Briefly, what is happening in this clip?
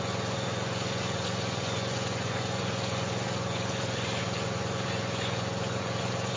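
Small engine-driven water pump running steadily, pushing water down the drill pipe during hand-turned bore-well drilling, with muddy water splashing and trickling out around the pipe.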